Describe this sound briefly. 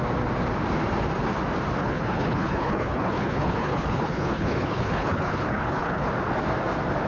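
Steady rumble of a Budd R32 subway train running along the bridge tracks below, mixed with the hum of car traffic on the bridge roadways.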